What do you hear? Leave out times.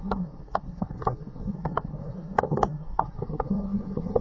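Water lapping and splashing against a stand-up paddleboard as it is paddled along a river, a busy run of small irregular slaps and splashes over a steady low rumble.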